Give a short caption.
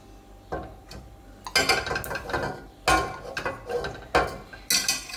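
A metal spoon scraping and clinking against a ceramic bowl in irregular strokes, scraping honey out into a saucepan.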